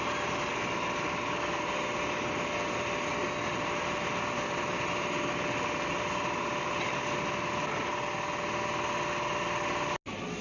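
Steady workshop machinery hum with a faint constant whine. A single short knock comes about seven and a half seconds in.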